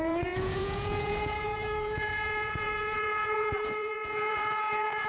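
Air-raid siren finishing its rise in pitch within the first second, then holding one steady tone, with scattered sharp clicks.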